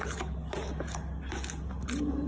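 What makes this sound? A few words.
spoon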